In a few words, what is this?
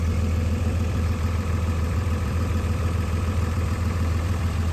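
diesel engine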